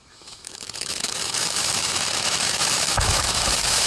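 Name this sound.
firework fountain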